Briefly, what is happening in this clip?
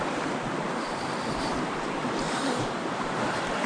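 Steady rushing of a small rocky creek's flowing water.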